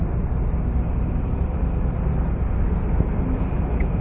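Four-wheel drive's engine running, heard from inside the cabin as a steady low rumble while its winch takes up slack on the line.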